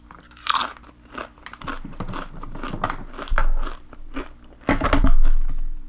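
A person biting into a crunchy cookie, then chewing it with a long run of small crunches. One sharp, low thump near the end is the loudest sound.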